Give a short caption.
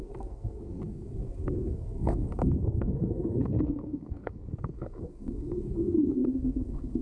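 Muffled underwater sound picked up by a GoPro in its waterproof housing: a continuous low rumble of water moving past the camera, with scattered sharp clicks.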